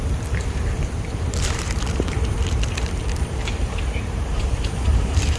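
Wind and riding noise on a phone microphone while cycling: a steady low rumble with faint scattered clicks and a brief hiss about one and a half seconds in.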